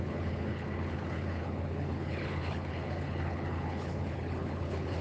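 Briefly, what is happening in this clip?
Foley Belsaw circular sawmill running steadily, its large circular blade spinning freely with no log in the cut, a constant low machine hum with a few light clicks and knocks.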